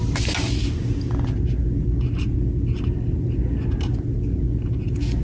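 Pen writing on a paper data sheet: faint scratching strokes and small ticks over a steady low hum.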